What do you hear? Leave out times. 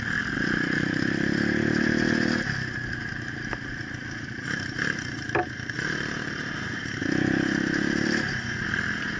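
Pit bike engine running under way, rising in several surges as the throttle opens and dropping back between them, with a few sharp knocks and rattles from riding over a rutted dirt track.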